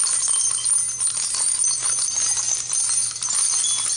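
Jingling of small bells: a steady, bright tinkle made of many quick high clicks, over a faint low hum.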